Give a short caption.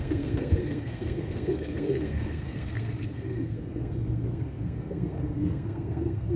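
Domestic pigeons cooing: low, wavering coos repeated over and over.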